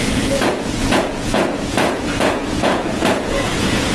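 A metal loaf pan full of raw loaf mixture knocked down repeatedly on a towel-covered steel worktable: seven dull knocks at an even pace of about two a second, over a steady background hiss.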